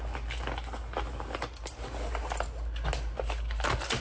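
Rustling and scattered light clicks and taps of small things being handled, with a sharper knock near the end, over a low steady hum.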